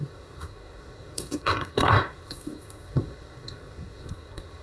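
Tools scraping and clicking against a soldered antenna probe as it is worked at to pull it loose. A quick cluster of scrapes comes about one and a half seconds in, loudest just after two seconds, with a few light ticks around it.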